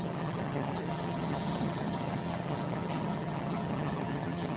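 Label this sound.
frying food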